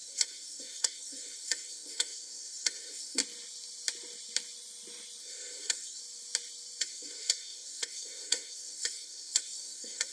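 LUBEX Glow 6 A+ IPL hair removal handset firing its light pulses against the face, a sharp click with each flash about twice a second, with a short pause about halfway through. A faint steady hum runs underneath.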